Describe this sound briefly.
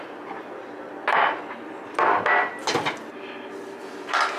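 Dishes and utensils being handled on a plate: about nine short knocks and scrapes, spaced irregularly.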